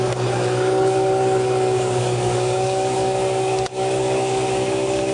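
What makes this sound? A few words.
outboard motor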